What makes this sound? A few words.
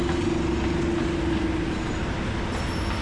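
diesel train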